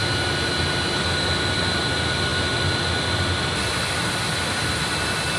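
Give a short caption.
Printing and coating plant machinery running: a steady mechanical rushing noise with several steady high-pitched whines over it.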